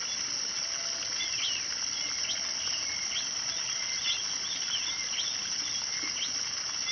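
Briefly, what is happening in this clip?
Outdoor morning chorus.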